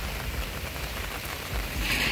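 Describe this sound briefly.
Steady hiss of heavy rain and floodwater running down a flooded street, with wind rumbling on the microphone.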